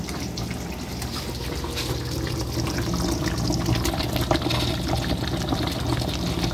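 A pot of fish soup simmering on the stove, its broth sloshing and bubbling as chopped cilantro mix is dropped in and stirred with a wooden spoon. The liquid sounds get a little louder about two and a half seconds in.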